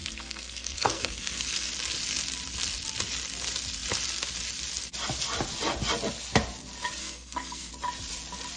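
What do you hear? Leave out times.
Onions and string beans sizzling in a hot nonstick wok as they are stir-fried with a wooden spatula.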